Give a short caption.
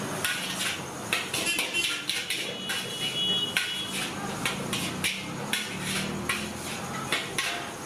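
A metal spatula clanging and scraping against a large wok as noodles are stir-fried. The strikes come quick and irregular.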